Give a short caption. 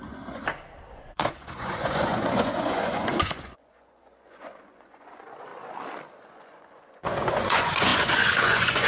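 Skateboard wheels rolling on pavement and brick, with the board scraping along a ledge and sharp clacks of the tail popping and the board landing.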